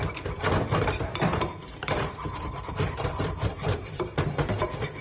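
Scrubbing and scraping at a kitchen counter, with frequent sharp knocks and clatter of kitchen things, as a mess is cleaned up.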